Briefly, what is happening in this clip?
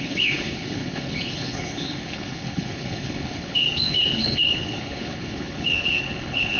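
A small songbird calling over and over: short, clear chirps in quick runs of three to five, with pauses between the runs. The uploader wonders whether it is a wren.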